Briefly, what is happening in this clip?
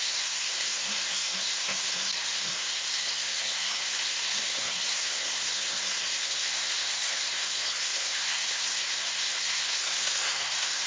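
Raw pork cubes sizzling steadily in hot oil in a wok, the first searing stage of a pork caldereta, with the occasional scrape of a wooden spatula stirring them.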